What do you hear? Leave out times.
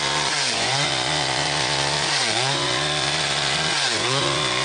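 Chainsaw engine running under load, cutting into a large log.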